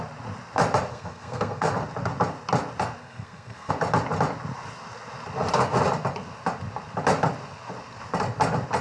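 A utensil stirring ground meat in a stainless-steel skillet, with irregular knocks and scrapes against the pan, one or two a second and sometimes in quick runs.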